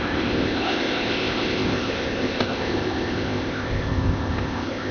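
Off-road vehicle's engine running steadily under load as it climbs a steep slickrock slope, a continuous low rumble.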